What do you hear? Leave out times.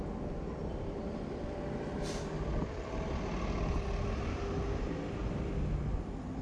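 City street traffic.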